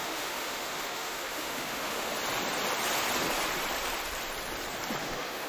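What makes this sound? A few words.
rain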